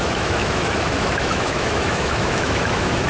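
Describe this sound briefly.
Steady rainfall mixed with running stream water.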